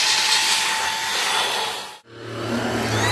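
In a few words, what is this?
vacuum cleaner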